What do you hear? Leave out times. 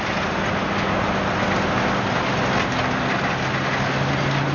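Volvo tracked excavator's diesel engine running under hydraulic load while its demolition shear tears into the building, with continuous crunching and scraping of torn metal and debris.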